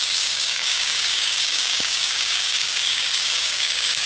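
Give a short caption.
Crab pieces frying in spiced masala in a wok: a steady sizzling hiss.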